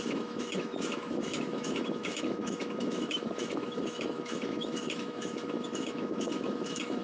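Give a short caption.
Diamond sharpening film on a guided sharpener's rod, played back sped up, stroking across a ceramic knife edge.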